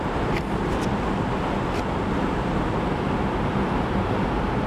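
Steady rushing background noise with a low hum underneath, and a few faint crinkles of a paper instruction sheet being handled in the first two seconds.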